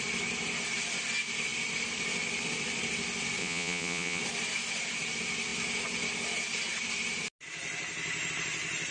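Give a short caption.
Band saw running and ripping thin wooden boards for fruit-box side walls: a steady high-pitched whine over a sawing hiss.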